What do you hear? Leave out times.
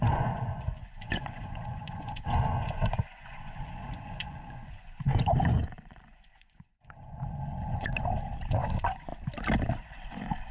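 Sea water gurgling and sloshing around the camera in irregular surges.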